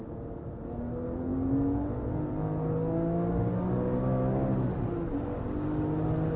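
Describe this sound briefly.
A Porsche GT3's flat-six engine at full throttle on a race track.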